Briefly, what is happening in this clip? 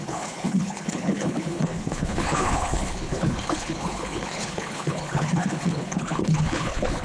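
Wind buffeting the microphone and water slapping against a boat's hull, with scattered sharp clicks and knocks.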